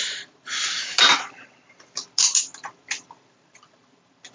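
Hand tools and multimeter test leads being handled and set down on a hard workbench: two short scraping rustles, then a run of small clicks and taps, with one sharp knock near the end.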